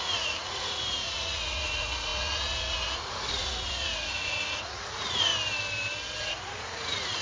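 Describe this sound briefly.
Handheld rotary tool grinding and cleaning the sole of a horse's hoof.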